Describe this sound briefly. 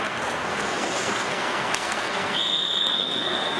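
Ice hockey practice on an indoor rink: a steady wash of skate blades scraping and carving the ice, with a sharp knock of a stick on a puck now and then.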